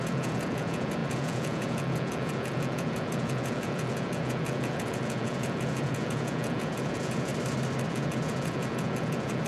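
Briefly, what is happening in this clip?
Diesel engine of a VR Dr12 locomotive running steadily under way, heard from inside the driver's cab, a loud even drone with track noise.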